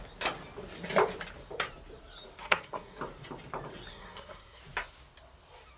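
A string of light clicks and knocks, about eight spread irregularly over several seconds, as a leather strop is hung by its cord on a metal wall hook and handled.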